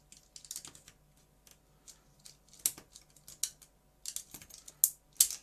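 Irregular small plastic clicks and taps of computer keyboard keys being pressed and pried at with a small tool, trying to lift the keycaps off. A few sharper, louder clicks come about two and a half seconds in and twice near the end.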